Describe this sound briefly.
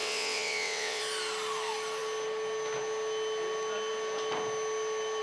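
Makita plunge saw on a guide rail ripping a wooden parquet plank lengthwise.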